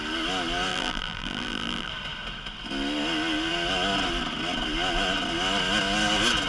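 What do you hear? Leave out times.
The 2018 KTM 300EXC's single-cylinder two-stroke engine is ridden hard along a trail.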